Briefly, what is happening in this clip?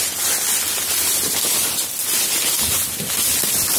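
Footsteps crunching through a thick layer of dry bamboo leaves, with rustling as the walkers brush past bamboo stems, in irregular bursts.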